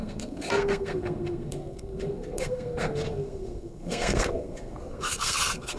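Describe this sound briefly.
Clicks and scrapes from handling a clear plastic tub of bird seed.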